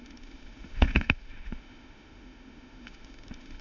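Handling noise from a surf rod and reel while a hooked shark is wound in: a steady low mechanical hum, with three quick sharp knocks close together about a second in.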